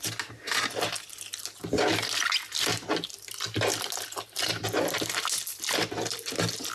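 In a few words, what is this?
slime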